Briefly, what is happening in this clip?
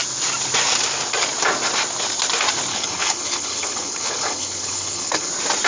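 Plastic trash bags rustling and crinkling as an arm reaches in among them in a dumpster, with scattered sharp crackles.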